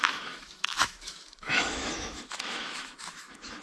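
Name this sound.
skinning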